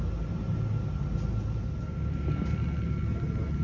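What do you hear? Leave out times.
Airliner cabin noise while taxiing.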